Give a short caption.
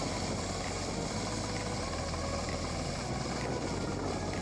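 Engine of a KC-3M crawler rotavator running steadily as the machine tills a flooded rice paddy.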